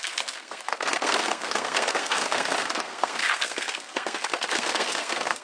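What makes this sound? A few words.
tree branches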